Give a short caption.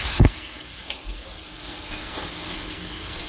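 Soft, steady sizzling of potatoes frying in oil in a pan.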